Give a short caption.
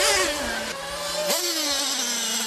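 Several 1/8-scale nitro RC buggies' small two-stroke glow engines running at once, each a high whine at a different pitch, rising and falling with the throttle.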